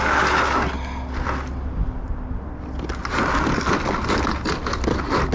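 Hand snips cutting through vinyl siding: a brief scrape near the start, then from about three seconds in a quick run of crunchy clicks as the blades chew through the panel.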